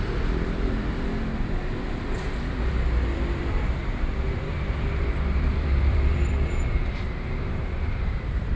Walking in the small streets, Binaural recordings, Zoom H6+ Soundman OKM II
Huangpu, Shanghai, China